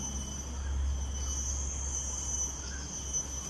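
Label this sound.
insects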